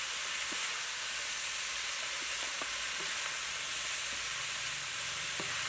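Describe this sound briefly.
Quail and green onions sizzling in a hot wok while a wooden spatula stirs and turns them.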